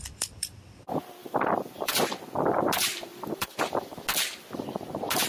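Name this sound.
pistol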